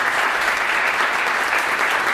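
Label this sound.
audience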